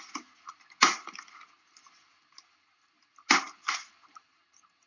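Four sharp impact sounds: one at the start, one about a second in, and a close pair about three and a half seconds in, each dying away quickly.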